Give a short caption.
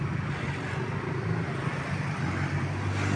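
Road traffic pulling away across a railway level crossing just after the barriers lift: a mix of motorcycle and car engines and tyre noise.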